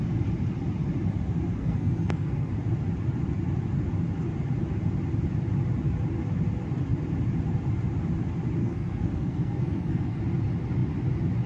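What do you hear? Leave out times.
Steady low cabin rumble of a Boeing 737 airliner on approach, its jet engines and rushing air heard from a window seat.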